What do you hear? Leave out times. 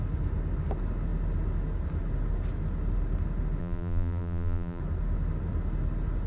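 Steady low rumble of a vehicle, heard from inside its cabin.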